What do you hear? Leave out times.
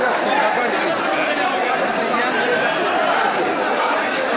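Many people talking over one another at once: a crowd's chatter, steady throughout with no single voice standing out.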